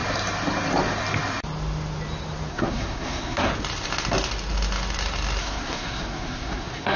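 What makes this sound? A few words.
tap water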